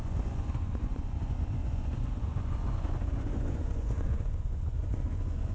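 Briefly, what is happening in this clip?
A vehicle engine running on the move, its pitch rising and falling, under a heavy, steady rumble of wind on the microphone.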